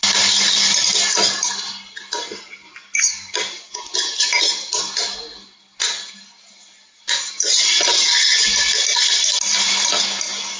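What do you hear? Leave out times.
Diced onion frying in olive oil in a stainless steel pot, sizzling while a metal spoon stirs it and clicks and scrapes against the pot.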